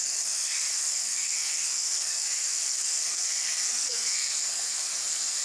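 Waterfall water rushing down rock in a steady, even hiss, with a few faint high chirps over it.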